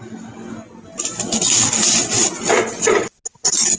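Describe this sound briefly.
Spaghetti being tossed and stirred in a stainless steel pan, the utensils scraping and rubbing against the pan in short bursts broken by sudden silent gaps.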